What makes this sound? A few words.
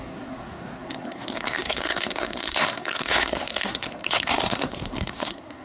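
card pack wrapper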